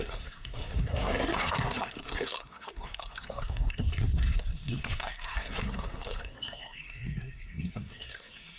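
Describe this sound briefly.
Wooden canoe paddle strokes in the water.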